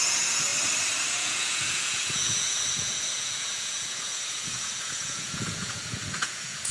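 ScotRail Class 380 Siemens Desiro electric multiple unit pulling away, its high-pitched whine and hiss fading as it moves off into the distance.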